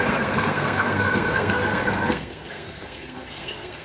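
Electric yam pounder (food processor) motor running with a steady whine as it pounds boiled yam, cutting out about two-thirds of the way through.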